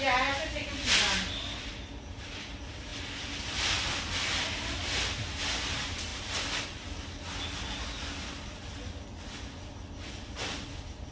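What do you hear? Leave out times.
Paintbrush stroking oil paint onto canvas: a run of short, soft scratchy swishes.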